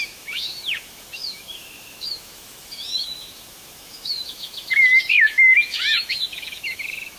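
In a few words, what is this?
bird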